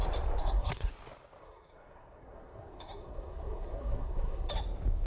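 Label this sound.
shotgun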